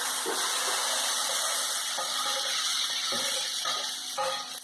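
Hot oil with fried onions poured from a frying pan onto thick haleem, hissing and sizzling as the tempering (baghaar) goes in, while a metal spoon scrapes the pan. A few sharp clinks of spoon on pan near the end, one louder than the rest.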